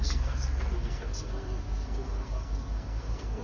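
Interior noise of a MAN ND 313 double-decker city bus driving, heard from the upper deck: a loud low engine and road rumble that turns into an uneven throb about a second in, with passengers talking indistinctly in the background.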